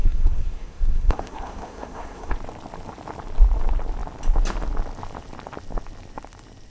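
Pot of water at a rolling boil, bubbling and popping steadily, with a sharp click about a second in.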